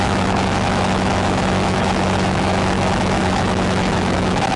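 Car travelling fast on a highway: a steady engine drone under loud road and wind rush.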